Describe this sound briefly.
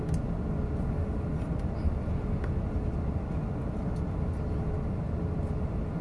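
Airbus A380 cabin noise while taxiing: a steady low rumble of the engines at taxi power, with a faint steady hum.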